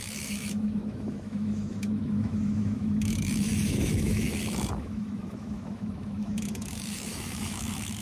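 A boat's outboard motor idles with a steady low hum. Over it, a fishing reel whirs in three spells of about two seconds each, as line is cranked in against a heavy halibut on a bent rod.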